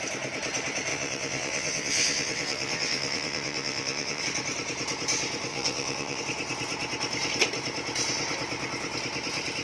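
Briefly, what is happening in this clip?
An engine running steadily at an even speed, with a handful of sharp clicks and knocks at scattered moments.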